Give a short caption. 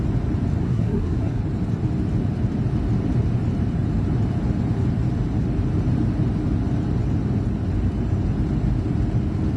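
Boeing 737-300's CFM56-3 jet engines at takeoff thrust, heard from inside the cabin over the wing.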